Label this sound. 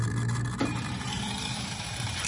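model turbine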